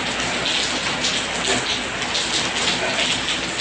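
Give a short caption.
Steady rain falling, a continuous hiss of many small drop taps.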